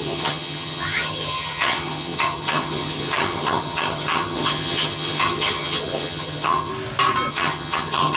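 Food sizzling on a hibachi steel griddle while metal spatulas strike it in a quick run of ringing clacks, about two or three a second, starting about one and a half seconds in. Just before the clacks begin, a brief high squeal rises in pitch.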